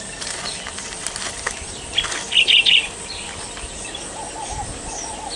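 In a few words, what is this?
insects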